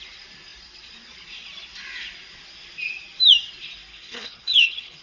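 A bird gives two loud, clear whistled calls a little over a second apart, each sliding down in pitch, after a short softer note. Behind them runs a faint, steady high chirping, with a soft short knock between the two whistles.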